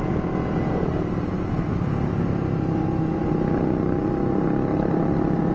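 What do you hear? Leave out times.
Sport motorcycle engine heard from the rider's seat while cruising at a steady speed.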